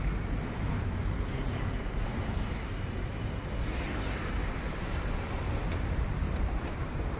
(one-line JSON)
{"title": "Fùxīng North Rd, Taipei, Taiwan - Traffic noise", "date": "2012-11-09 13:26:00", "latitude": "25.05", "longitude": "121.54", "altitude": "24", "timezone": "Asia/Taipei"}